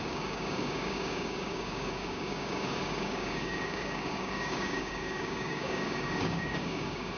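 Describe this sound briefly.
Stockholm metro C14 train standing at an underground platform with its doors open, its equipment running with a steady noise.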